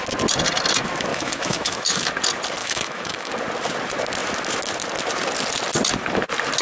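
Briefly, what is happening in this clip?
Irregular metallic clinks and rattles of an angle grinder being handled while its disc is changed with a pin spanner; the grinder is not running.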